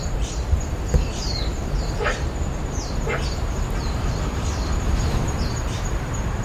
Under the tree, Hot weather, Birdsong, Traffic Sound
Zoom H6 MS mic+ Rode NT4